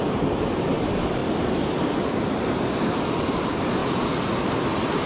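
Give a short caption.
Pacific surf breaking steadily on a sandy beach.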